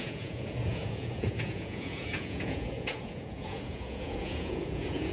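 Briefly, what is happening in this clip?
A train hauled by diesel locomotive QSY 5214 on the move, with steady rolling noise of wheels on rails and occasional sharp knocks.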